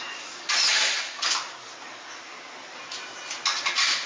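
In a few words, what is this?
cordless drill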